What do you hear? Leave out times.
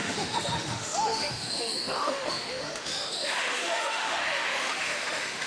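A basketball being dribbled and bounced on a hardwood gym floor during a game, with indistinct shouts and chatter from players and spectators echoing in a large gym.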